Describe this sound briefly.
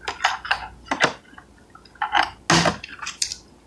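Scissors snipping at plastic toy packaging, with the plastic crackling: a string of irregular sharp clicks and crinkles.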